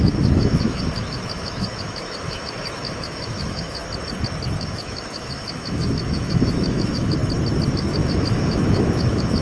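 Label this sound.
insect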